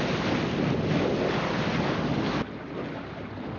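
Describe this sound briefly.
Wind buffeting the microphone and water rushing past the hull of a boat under way at sea, with a faint steady low hum underneath.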